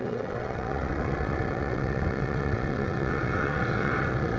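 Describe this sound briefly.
Bench grinder running with its wire wheel spinning, a steady motor sound.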